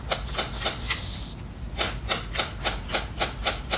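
Mityvac hand pump being squeezed over and over, clicking about four times a second as it pumps air into an outboard lower-unit gearcase to pressure-test its seals. About a second in there is a brief hiss and a short pause before the pumping starts again.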